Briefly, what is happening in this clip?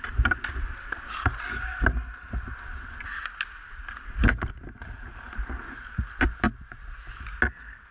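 Ice hockey play from the goalie's mask: skate blades scraping the ice and sticks and puck clacking, with many sharp knocks scattered through, over a steady rink hum.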